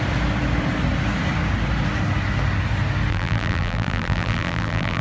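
Lawnmower engine running steadily, an even drone with no change in pitch.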